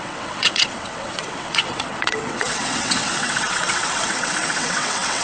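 A few sharp clicks, then from about halfway through the steady whirring of a camcorder's zoom motor with a fine fast rattle, as the lens zooms in.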